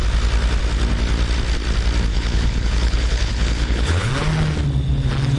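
Small camera drone's motors running at idle on the ground with a steady low hum, then spinning up with a rising pitch about four seconds in as it lifts off.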